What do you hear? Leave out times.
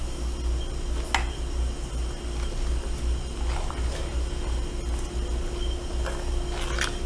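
A long plastic spoon stirring a thick, lumpy soap paste in a glass pot, with a few sharp clicks of the spoon against the glass, over a steady low hum.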